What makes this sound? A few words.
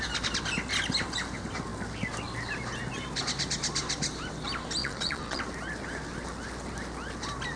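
bird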